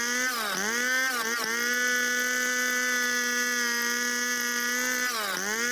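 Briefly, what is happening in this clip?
Stihl two-stroke chainsaw running at high revs while ripping lengthwise through a log in freehand milling.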